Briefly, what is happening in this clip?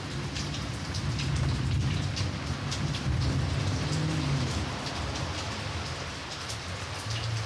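Steady heavy rain with scattered sharp drop hits.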